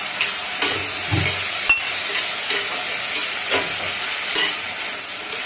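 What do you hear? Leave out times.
Cooked mutton pieces and onion-tomato masala sizzling in oil in a cast iron pan, stirred with a flat spatula. The steady hiss of frying is broken by scattered scrapes and knocks of the spatula against the pan.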